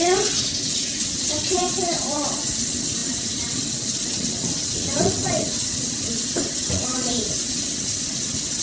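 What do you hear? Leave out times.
Tap water running steadily into a sink as hands are washed, with muffled voices talking intermittently.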